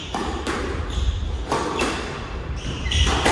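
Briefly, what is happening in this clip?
Squash rally.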